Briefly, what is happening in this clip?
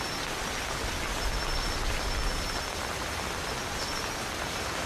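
Steady monsoon rain falling on and through the leaves of a plum tree: a dense, even patter of drops that never lets up. A thin, steady high tone runs alongside it.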